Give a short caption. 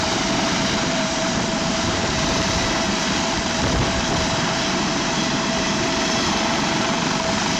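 Air ambulance helicopter running steadily on the ground: a constant loud turbine whine over dense rotor and engine noise, with no change in pitch or level.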